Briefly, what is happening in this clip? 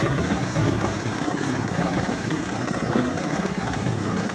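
Air-ambulance helicopter flying low overhead, its rotor and engines loud and steady throughout.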